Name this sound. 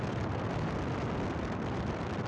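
wind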